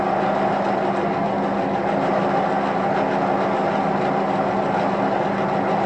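Metal lathe running steadily with a constant motor and gear hum, while a large twist drill held in the tailstock bores into the workpiece spinning in a four-jaw chuck.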